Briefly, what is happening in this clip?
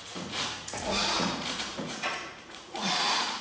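A man breathing hard through a set of seated cable rows.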